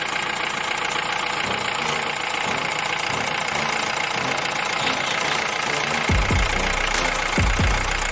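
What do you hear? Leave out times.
Steady engine sound, like a truck engine idling with a knock, running evenly throughout.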